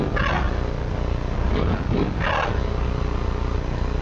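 Two soft breaths into a close microphone, about two seconds apart, over a low steady electrical hum.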